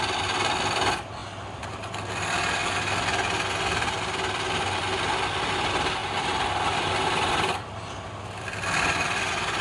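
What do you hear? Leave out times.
Wood lathe spinning a palm-wood blank while a hand-held chisel cuts it: a steady scraping cut over the motor's low hum.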